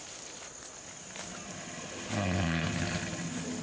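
Elephant giving a single short, low groan about two and a half seconds in, fading away within a second.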